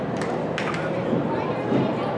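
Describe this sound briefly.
Voices of spectators and players echoing in a gymnasium, with a few sharp knocks of a volleyball being struck.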